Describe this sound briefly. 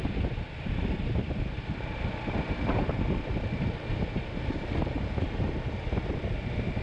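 Heavy wind buffeting the microphone: a steady low rumble with constant flutter and a faint thin whine above it.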